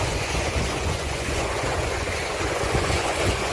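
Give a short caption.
Small sea waves breaking and washing up over a sandy beach in a steady, swelling wash.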